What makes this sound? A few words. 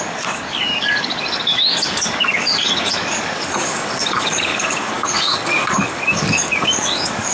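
birds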